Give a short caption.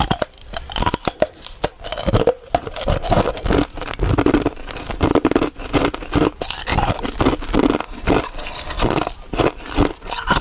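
Thin discs of ice bitten and chewed close to a clip-on microphone: a dense run of crisp cracks and crunches.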